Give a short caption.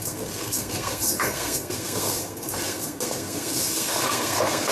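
Dry rice grains poured into a dry nonstick wok and stirred with a spatula for dry-roasting over low heat. The grains rattle and hiss against the pan.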